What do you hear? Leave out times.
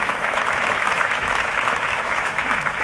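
Audience applauding: dense, steady clapping from a large room of people.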